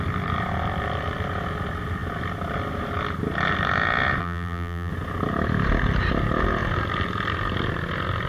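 Dirt bike engines running at low speed on a trail, steady, with the sound swelling a little about three and a half seconds in and again a couple of seconds later.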